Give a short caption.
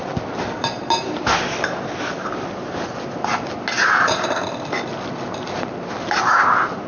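Kitchen taps and clinks while flour is sifted: a metal mesh sieve knocked against a glass mixing bowl.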